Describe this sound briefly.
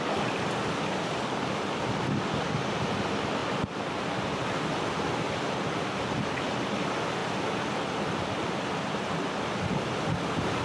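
Steady rushing of a shallow river flowing over rocks.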